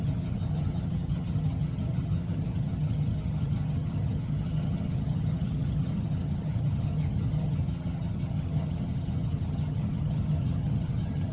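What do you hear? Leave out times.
Dodge Demon's engine starting cold.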